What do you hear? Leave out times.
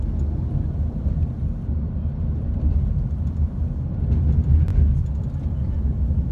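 Steady low rumble of road and engine noise heard from inside a moving vehicle at road speed.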